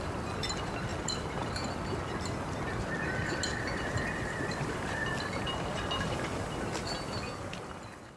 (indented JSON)
{
  "title": "Ploumanach, Port, France - Port at Night, Carillons of Boats, Wind, Far distance",
  "date": "2015-01-03 23:22:00",
  "description": "La nuit sur le port de ploumanac'h, les bateaux barbotent énergiquement, le vent fait siffler les cordages et les mats s'entrechoquent.Un peu de vent dans un arbres\nA night at the Port, Boats are splashing, wind is whistling, masts are chiming.\n+ a little wind in a tree\n/Oktava mk012 ORTF & SD mixpre & Zoom h4n",
  "latitude": "48.83",
  "longitude": "-3.49",
  "altitude": "7",
  "timezone": "GMT+1"
}